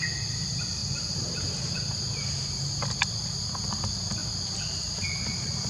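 Steady high insect drone at two pitches, with a few faint short clicks about three seconds in.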